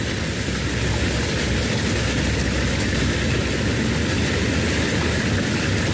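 Steady rushing of flowing water in a small stream, an even hiss with no changes.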